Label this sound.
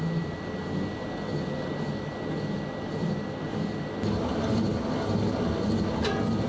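stand mixer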